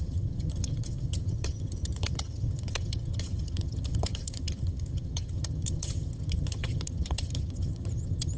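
Log fire crackling in a fireplace: irregular sharp pops and snaps over a low, steady rumble.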